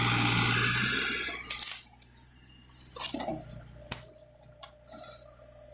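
Mini excavator dumping a bucket of soil into a dump truck bed: a loud rushing slide of dirt over a low engine hum for about two seconds, then it stops, leaving a few sharp knocks and clanks over a faint idle.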